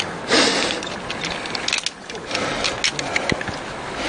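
Loose scattered clicks and clinks, like metal climbing gear knocking together, with gravel scuffing underfoot on a rocky slope. A cluster of sharper clicks comes about two seconds in.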